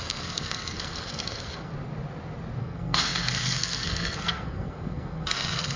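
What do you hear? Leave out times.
Stick (arc) welding rod crackling and sizzling as it welds steel door hinges to a steel door frame. It comes in three runs with short breaks between, where the arc is stopped and struck again.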